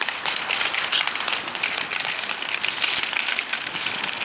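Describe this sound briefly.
Small plastic wheels of a toy umbrella stroller rolling over brick pavers as it is pushed along, an irregular clatter of small clicks and rattles.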